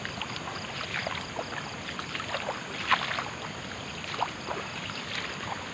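Footsteps sloshing and splashing through shallow water and mud in a rice field: short irregular splashes over an even background hiss.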